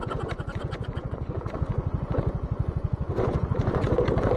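Motorcycle engine running steadily under way, a fast, even putter. A short rattle right at the start.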